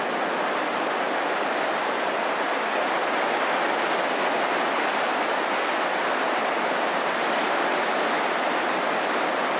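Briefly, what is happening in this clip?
Distant ocean surf heard as a steady, even wash of noise, with no single wave breaking out above the rest.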